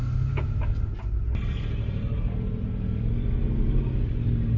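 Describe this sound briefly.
Full-size Ford Bronco's engine running at low trail speed, heard inside the cab, a steady low rumble.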